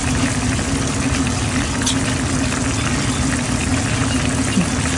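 Chicken adobo bubbling in its sauce in a pan on the stove as the liquid cooks down, over a steady low hum, with a single click about two seconds in.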